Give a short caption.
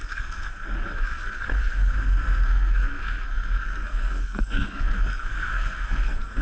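Wind buffeting the microphone of a helmet-mounted GoPro as a downhill mountain bike rides fast over a gravel track, with the rumble of tyres on loose stones, frequent knocks and rattles from bumps, and a steady high buzz.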